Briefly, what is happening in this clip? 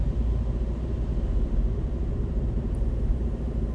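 Car driving on a winding road, heard from inside the cabin: steady low engine and tyre rumble, with a few brief knocks from bumps in the road.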